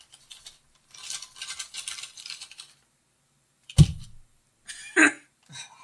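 Crinkling plastic and foil as an MRE entree pouch is slid out of its flameless ration heater bag, followed by a loud thump about three and a half seconds in and a shorter knock a second later.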